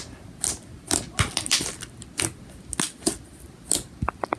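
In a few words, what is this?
slime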